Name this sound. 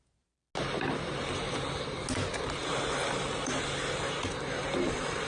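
heat gun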